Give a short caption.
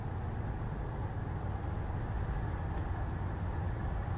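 Mitsubishi Fuso Aerostar city bus (2PG-MP38FK), with its four-cylinder diesel, running through a road tunnel, heard from inside the cabin: a steady rumble of engine and tyres.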